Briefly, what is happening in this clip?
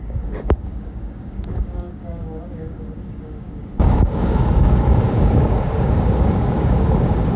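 Electric fans running. First comes a ceiling fan's faint steady whir with a couple of clicks.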